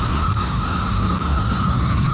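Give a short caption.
A faint, steady drone from a distant chorus of Brood X periodical (17-year) cicadas.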